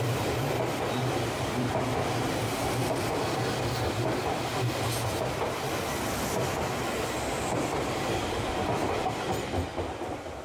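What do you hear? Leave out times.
Odakyu Romancecar electric express train passing close by on curved track: a loud rumble of wheels and running gear with clickety-clack over the rail joints.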